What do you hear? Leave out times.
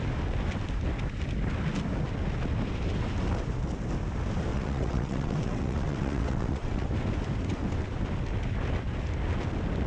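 Heavy, steady wind noise buffeting the action camera's microphone on a moving Suzuki V-Strom motorcycle, with the bike's engine and road rumble underneath.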